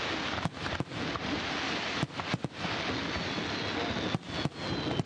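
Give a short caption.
Professional fireworks display: a rapid, dense run of aerial shell and comet bursts, many sharp bangs in quick succession over a steady crackle.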